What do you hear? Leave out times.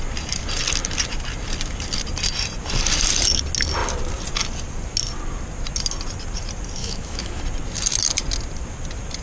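Climbing gear (carabiners and quickdraws racked on a harness) clinking and jangling as a climber handles a quickdraw and moves on rock. Irregular small metal clicks come with short rustles and scrapes.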